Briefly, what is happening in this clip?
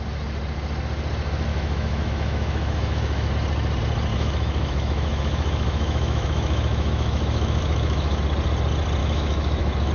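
Bobcat ZS4000 stand-on mower with a 61-inch deck mowing grass, its engine running steadily at an even speed.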